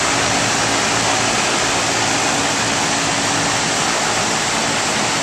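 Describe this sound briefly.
American Standard 5-ton package heat pump running in cooling mode.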